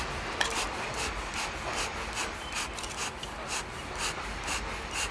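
Bee smoker bellows squeezed over and over, each squeeze a short puff of air, about two to three puffs a second.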